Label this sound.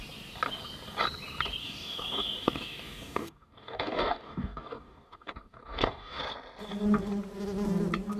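bees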